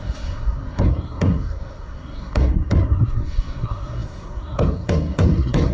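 A plastic drain pipe being knocked and worked home into its fitting: about eight sharp knocks, two pairs and then a quick run of four near the end.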